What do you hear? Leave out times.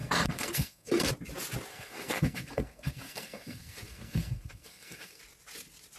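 Paper towels rustling and crumpling as they are pulled off a roll and wiped over a glass jar, with light knocks of kitchenware being moved.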